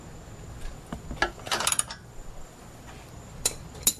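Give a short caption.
Scattered metallic clicks and clinks of a socket wrench working the bolts of an exhaust pipe clamp.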